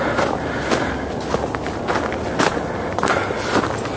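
Footsteps on dry leaf litter and dry grass, a short crunch at each step, about two steps a second at a walking pace.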